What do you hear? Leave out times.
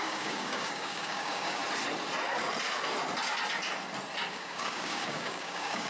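New Way Mammoth front-loader garbage truck working its hydraulic lift arms to dump a wheeled recycling container over the cab and lower it back down: steady engine and hydraulic noise with hiss, broken by repeated sharp clanks of the container and arms.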